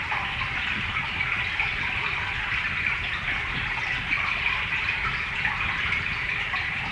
Craighead Avenue Park, Glasgow, Glasgow City, UK - Hydrophone recording of Molendinar Burn
Underwater hydrophone recording of Molendinar Burn where it disappears into underground Culvert at Craighead Avenue park.